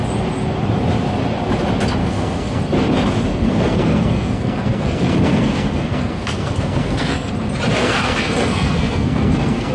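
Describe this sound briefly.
Toronto subway train heard from inside the car, running on the rails: a steady rumble of wheels and motors.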